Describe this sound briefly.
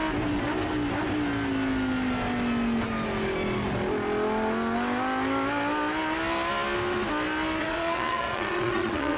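Lamborghini Huracán Super Trofeo's V10 racing engine at full race pace, heard from inside the cockpit.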